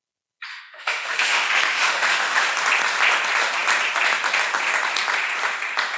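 Applause from a seated panel and audience in a hall, starting about half a second in and dying away near the end.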